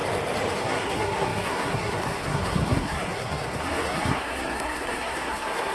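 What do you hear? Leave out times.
Gauge 1 Accucraft Tornado live-steam locomotive, gas-fired, running under steam: a steady hiss and rush of steam with its running gear and wheels on the track.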